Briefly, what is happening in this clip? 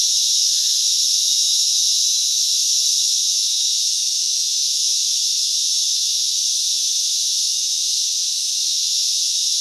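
Steady, unbroken high-pitched insect chorus.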